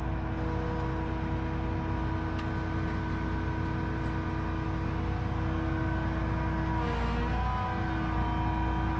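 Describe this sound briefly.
John Deere 8260R tractor's 9.0-litre six-cylinder PowerTech diesel running steadily.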